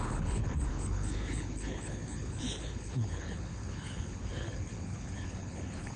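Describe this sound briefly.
A car passes close by.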